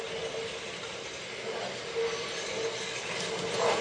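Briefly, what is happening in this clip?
Hokuriku Railroad 7000-series electric train arriving, growing steadily louder as it approaches, with sharp clicks of its wheels over rail joints.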